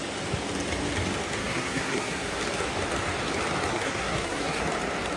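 OO gauge model train, a steam locomotive hauling Pullman coaches, running along the track: a steady rumble of wheels on the rails that grows a little louder about a second in as the train comes past.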